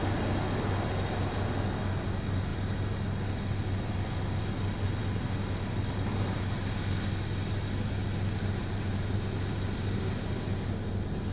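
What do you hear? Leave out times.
Water spray from a Belanger Saber touch-free car wash hitting the car's body and rear window, heard from inside the cabin over a steady low hum.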